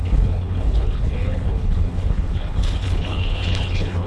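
Wind buffeting the camera microphone, a ragged low rumble, with faint distant voices and a faint steady high tone near the end.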